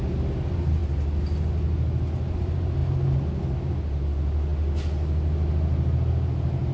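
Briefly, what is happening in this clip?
City bus engine heard from inside the cabin as the bus pulls away from a stop and gathers speed: a loud, steady low rumble.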